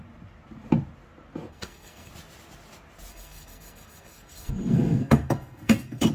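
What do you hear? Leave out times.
Rice cooker being cleaned and handled: rubbing and wiping, with scattered light clicks and knocks of its aluminium inner pot and lid against the counter.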